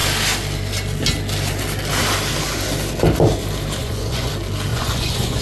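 A spoon working in a pan of thick eggplant and tomato stew to lift out a bay leaf: soft scraping and small clicks, with two sharper knocks against the pan a little over three seconds in.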